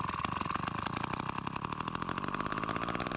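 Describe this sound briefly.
Old David Bradley two-stroke chainsaw, long stored and primed with fuel poured in, being pull-started.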